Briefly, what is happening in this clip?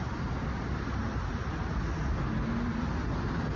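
Road traffic noise from passing cars.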